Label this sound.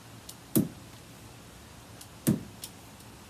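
lacrosse ball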